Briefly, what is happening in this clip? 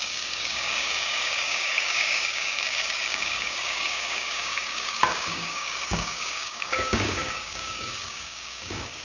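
Soaked, drained rice hitting hot oil in a steel pot, sizzling: the hiss starts suddenly and slowly eases.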